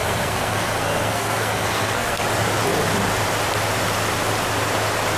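Steady rush of rain and muddy floodwater running over a flooded field bank, with a steady low hum underneath.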